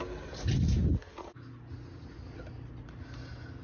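Manual can opener cranked around the rim of a large #10 steel can, giving a short rough grinding burst about a second in; after that only a faint steady hum.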